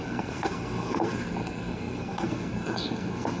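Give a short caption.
A metal spoon clinking and scraping against the inside of a stainless steel camp cook pot as rice is stirred.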